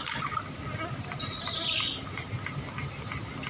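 Insects droning steadily at one high pitch. Near the end, a louder rush of noise as something splashes on the water's surface.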